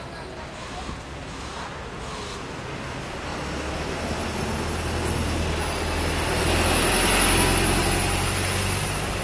20211013 PlGerhard Traffic Nature Humans Quiet
Urban Ambience Recording at Pl. Robert Gerhard, by Centre Civic Bon Pastor, Barcelona, October 2021. Using a Zoom H-1 Recorder.